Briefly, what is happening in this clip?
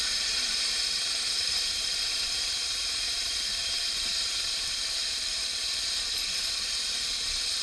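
Steady hiss of wind and tyre noise picked up by a motorcycle-mounted action camera while riding on a gravel road.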